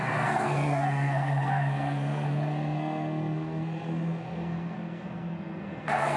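Race car engines running at steady revs as cars power through a circuit corner, one held engine note over tyre and road noise. A louder rush of noise comes in suddenly about five and a half seconds in.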